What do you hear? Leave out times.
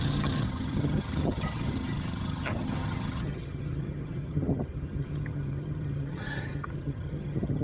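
Scattered clicks, knocks and rustles of a boat's bimini canvas, frame and lines being handled, over a steady low hum.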